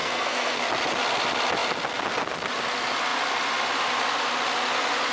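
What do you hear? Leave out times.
Caterpillar 3126B diesel engine idling steadily, heard close up in the open engine bay, a moment after being started.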